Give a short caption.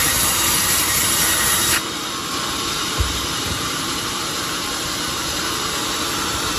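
Large band sawmill blade ripping lengthwise through a hard old coconut-palm log: a steady rasping noise, mostly high-pitched.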